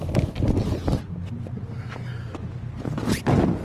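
Handling of heavy plastic crash-pad covers: scattered rustles and knocks, with a louder cluster of knocks a little after three seconds in.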